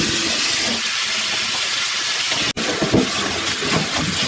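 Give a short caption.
Kitchen tap running onto leafy greens in a metal colander in a stainless-steel sink: a steady rush of water.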